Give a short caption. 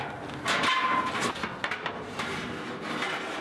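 Galvanized steel nest box and its loose sheet-metal back panel clanking, scraping and knocking as the panel is worked into place.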